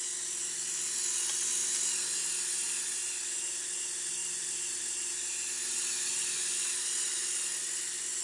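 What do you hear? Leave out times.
The Lego Technic 8258 crane truck's battery-powered electric motor and plastic gear train whining steadily while it drives the crane functions.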